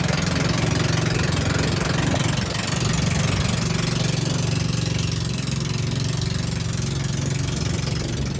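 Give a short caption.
A bangka outrigger boat's engine running steadily under way, a loud low drone that holds an even level throughout.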